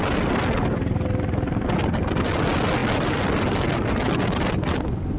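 Royal Enfield Bullet motorcycle engine running steadily while being ridden at road speed, mixed with heavy wind buffeting on the microphone.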